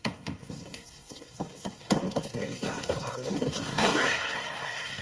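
Kitchen clatter of eggs being cracked against a steel bowl, with sharp clicks and knocks. About three and a half seconds in, a burst of running water joins the clatter, then tails off.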